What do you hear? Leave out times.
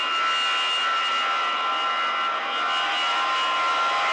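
Airbus A320-212's CFM56-5A turbofan engines running at full takeoff power as the airliner begins its takeoff roll: a loud, steady jet noise with high fan whine tones on top.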